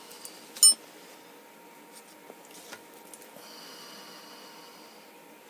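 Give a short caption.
Small steel parts handled on a workbench while pivot pins are fitted into a steel tool block: a few light clicks.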